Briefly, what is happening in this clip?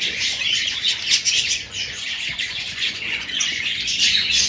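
A flock of budgerigars chattering, many birds chirping over one another without a break.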